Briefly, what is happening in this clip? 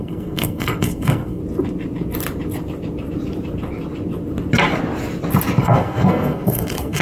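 Guinea pig crunching a fresh celery stalk held out by hand, with crisp snapping bites.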